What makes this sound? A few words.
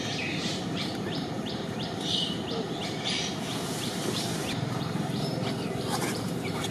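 bird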